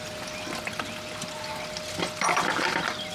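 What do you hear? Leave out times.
A knife chopping raw chicken on a wooden board.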